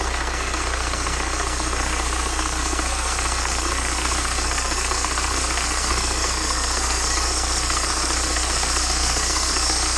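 BMW N47 four-cylinder diesel engine idling steadily with the bonnet open, running smoothly on its first start after a timing chain repair. The drive belt squeaks a little as the alternator charges.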